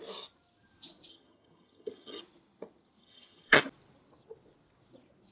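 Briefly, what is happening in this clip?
Kitchen knife cutting tomatoes on a wooden cutting board: several sharp knocks at uneven intervals as the blade goes through and strikes the board.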